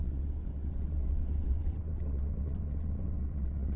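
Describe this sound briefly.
A car driving on the road, heard from on board: a steady low engine rumble mixed with road and wind noise.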